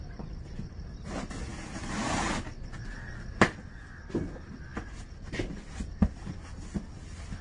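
Cardboard carton being torn open by hand: a rustling tear lasting about a second, beginning about a second in, then a sharp knock a little later and lighter scrapes and taps of the flaps being pulled back.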